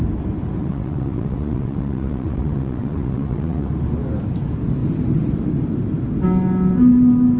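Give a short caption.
Cabin running noise of a Montreal metro Azur (MPM-10) rubber-tyred train: a steady low rumble and hiss.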